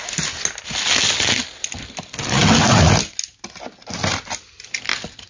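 Cardboard boxes being handled on a shrink-wrapped pallet, with plastic stretch wrap crinkling and a utility knife slitting packing tape, in scattered rustles and scrapes. A louder stretch of handling comes about two and a half seconds in.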